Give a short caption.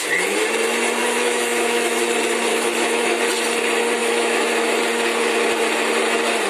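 A series of scattered knocks and clinks.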